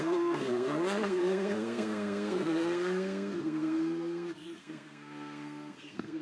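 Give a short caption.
Škoda Fabia Rally2 rally car's turbocharged four-cylinder engine revving hard, its pitch climbing and dropping repeatedly through gear changes and lifts.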